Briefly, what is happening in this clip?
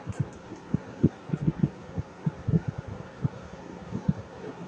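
Stylus strokes and taps on a pen tablet while handwriting, heard as a run of short, irregular low thumps.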